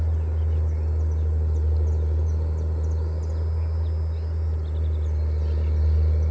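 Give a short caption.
The engine of farm machinery running steadily out of sight, a low drone that swells and eases in loudness, with many birds chirping over it.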